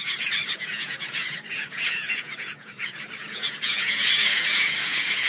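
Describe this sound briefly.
A large flock of gulls calling all at once in a dense, high-pitched chorus, the din of a feeding frenzy on thrown food.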